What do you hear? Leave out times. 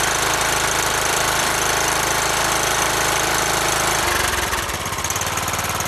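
Troy-Bilt riding mower's small engine running steadily, its speed shifting a few times as the throttle is worked.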